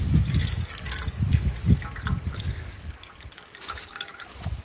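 Chaga tea steeped in maple sap, poured in a thin stream from a blackened pot into a metal can, trickling and splashing, with a low rumble over the first three seconds.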